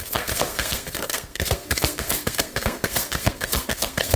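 A deck of reading cards shuffled by hand, overhand, with one hand dropping cards onto the pack in the other. The cards make a quick, uneven patter of soft slaps and clicks.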